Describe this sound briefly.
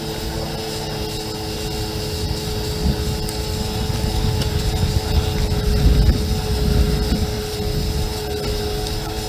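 WaveRunner personal watercraft running at speed over choppy water: a steady engine and jet-pump whine over the rush of spray and wind.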